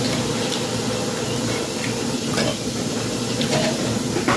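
Knife and fork cutting steak on a metal serving pan: a few faint clicks and scrapes of cutlery, then a sharper clatter near the end.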